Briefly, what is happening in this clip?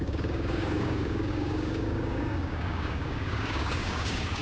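Adventure motorcycle being ridden on a gravel road.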